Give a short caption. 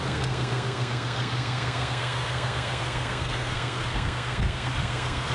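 Galeon 360 flybridge motor cruiser running under way: a steady low engine drone under rushing wind and water noise on the open flybridge.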